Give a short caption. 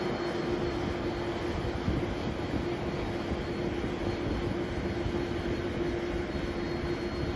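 Boeing 747-400ERF freighter's four jet engines running at taxi power as the aircraft rolls slowly past: a steady rushing noise with a faint high whine.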